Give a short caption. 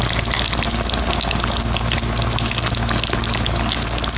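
Thick eggplant curry gravy simmering in a pan, bubbling and popping with many small crackles over a steady low hum.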